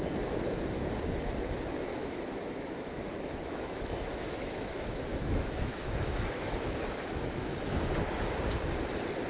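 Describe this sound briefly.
Surf washing up the beach in small breaking waves, with wind buffeting the microphone.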